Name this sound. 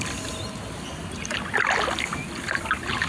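kayak paddle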